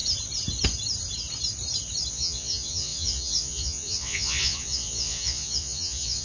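Steady high-pitched chirping that pulses evenly about four times a second, over a low outdoor rumble, with one sharp click about half a second in.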